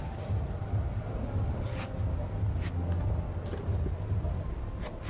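Outdoor ambience by a ditch: a low, uneven rumble, a faint steady high hum, and about six short sharp high clicks or chirps scattered through it.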